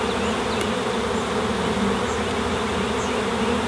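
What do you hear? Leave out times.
Steady, dense buzzing of a mass of honey bees in flight around opened bee packages, as package bees are installed into hives.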